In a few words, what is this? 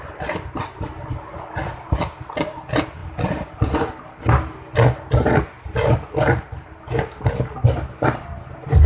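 knife scraping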